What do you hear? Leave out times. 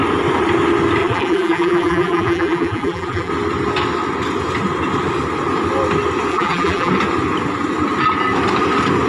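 Komatsu PC200 crawler excavator running close by: a steady engine and hydraulic drone with a high whine over it, and scattered clanks from the steel tracks and undercarriage.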